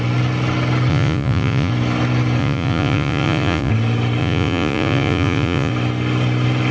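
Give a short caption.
Antique tractor engine pulling a weight-transfer sled at full load.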